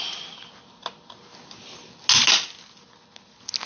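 Hard plastic SGC grading slab snapping as cutters bite into its corner: one loud, sharp crack a little past halfway, with a faint click about a second in and a few small clicks near the end.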